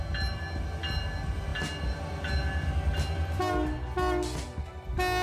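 A train passing close by, with a steady low rumble. Over it a clear ringing tone repeats about every 0.7 s, then three short, lower tones sound in the last two seconds.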